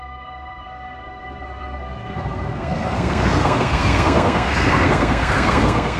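NS double-deck passenger train passing over a level crossing: rumble and wheel clatter swell from about two seconds in, stay loud for a few seconds and cut off sharply near the end as the last carriage clears. The crossing's warning bell rings steadily throughout.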